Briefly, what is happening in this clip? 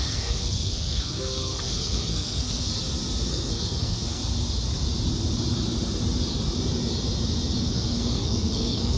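Steady high-pitched chirring of insects, with a low rumble underneath.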